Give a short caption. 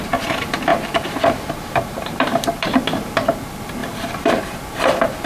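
A sheet of paper card pressed against a turbocharger's turbine-housing flange, rustling and scratching as fingers rub around its edges and bolt holes to take a template. Many short, irregular crinkles and taps.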